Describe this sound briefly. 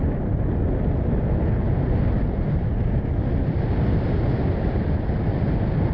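Steady, loud rush of wind over a GoPro's microphone, from the airflow past a tandem paraglider in flight.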